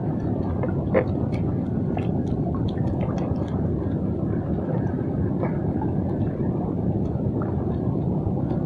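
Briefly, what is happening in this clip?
Steady low rumbling noise, with scattered light clicks and rustles from hands handling fishing line and a mesh keep net.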